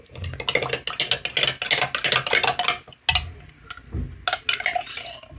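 Metal spoon stirring in a glass mason jar of liquid dye with fabric soaking in it, clinking quickly and repeatedly against the glass, then a few separate clinks in the second half.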